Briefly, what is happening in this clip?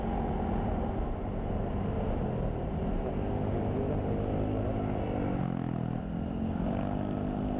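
Riding a Yamaha NMAX 155 scooter on a wet road: a steady rush of wind and tyre noise on the microphone, with engine hum underneath.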